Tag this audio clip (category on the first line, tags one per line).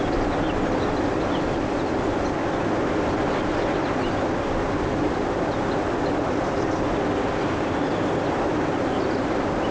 Soundscapes > Nature
ocean
bay
beach
sea